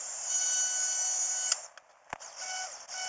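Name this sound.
angle grinder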